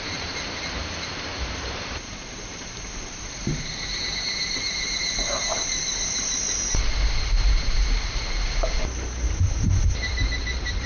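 Insects chirping steadily in fast pulses, a summer insect chorus. A low rumble and a few soft knocks come in the second half and are the loudest part.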